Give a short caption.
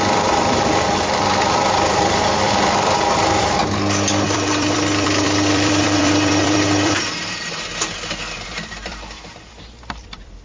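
Myford lathe driving a milling cutter into a Dixon quick-change tool holder on a vertical slide, with a steady, loud cutting noise as the slide is fed in by hand.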